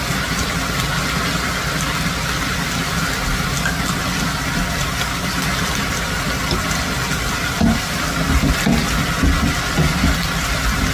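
Okra and shrimp sizzling gently in a skillet on the stove, a low steady frying hiss. A few light knocks come in the last few seconds.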